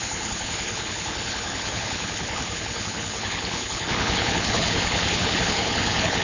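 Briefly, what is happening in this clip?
Sawmill band saw running steadily.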